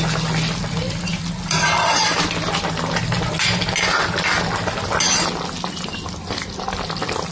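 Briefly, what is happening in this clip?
Metal ladle stirring chicken curry in a metal kadai: several short scraping strokes against the pan.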